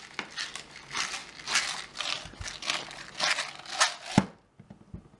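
Hand-twisted black pepper grinder grinding peppercorns, a run of gritty crunching grinds about three a second. The grinding stops a little over four seconds in with a single sharp knock.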